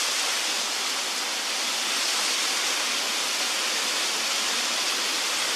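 Steady, even hiss of outdoor forest background noise, with no distinct calls or knocks.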